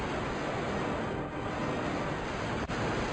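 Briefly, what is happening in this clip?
Loud, steady hiss of TV static (white noise) that cuts in suddenly.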